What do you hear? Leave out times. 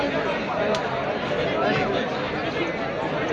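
Large audience chattering, many voices talking over one another at once with no one voice standing out.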